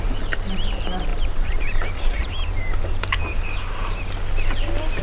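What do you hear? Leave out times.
Small birds chirping on and off over a low steady hum, with a few sharp clicks.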